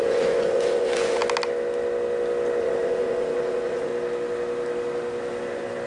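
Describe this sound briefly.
A steady hum of several held tones.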